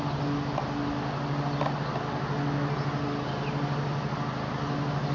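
A steady low hum, with a couple of faint knocks about a half and one and a half seconds in.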